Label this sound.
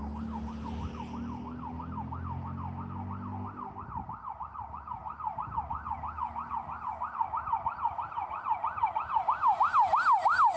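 fire engine siren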